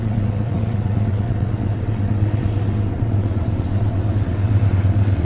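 A steady low hum with a faint even background noise, unchanging throughout.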